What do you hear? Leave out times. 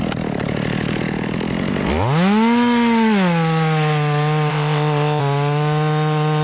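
Stihl two-stroke chainsaw revving and cutting through an oak stem, its pitch sagging under load and picking back up as the throttle is worked, over and over for most of the stretch.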